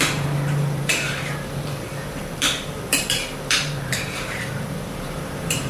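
Metal spoon stirring an oily garlic-chili sauce in a ceramic bowl, clinking against the bowl's sides about eight times. The sharpest clinks come in a quick cluster around the middle.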